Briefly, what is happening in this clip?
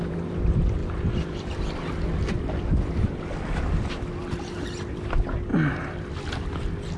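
Wind buffeting the microphone over water lapping against jetty rocks, with a steady low hum running underneath.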